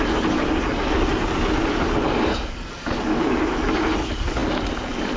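Mountain bike riding down a dirt flow trail: steady rumble of the tyres rolling over the ground and the bike rattling, which drops away briefly about halfway through.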